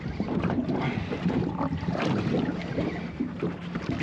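Wind buffeting the microphone and water moving around a small boat's hull, with a faint steady low hum and a few sharp knocks, the loudest about two seconds in and again near the end.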